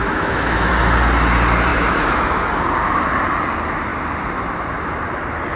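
Steady street traffic noise, with a vehicle's low rumble passing by about half a second in.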